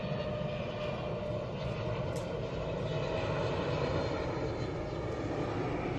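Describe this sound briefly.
Jet airliner passing low overhead: loud engine noise with a steady whine.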